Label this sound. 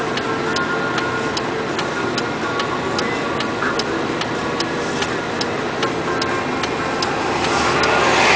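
turn signal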